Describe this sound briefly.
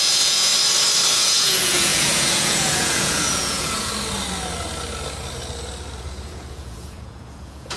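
Festool plunge-cut track saw, with its dust extractor hose attached, running steadily through a thick live-edge slab along a guide rail. This is the long mitre cut for a waterfall table edge.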